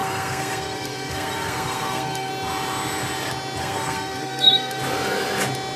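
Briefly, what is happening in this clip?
Hyundai-Kia SKT160A CNC lathe running under power.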